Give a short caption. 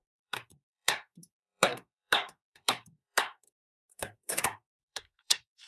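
Small magnetic balls clicking and snapping together as hand-built magnetic-ball blocks are pressed and stacked: sharp clicks at irregular intervals.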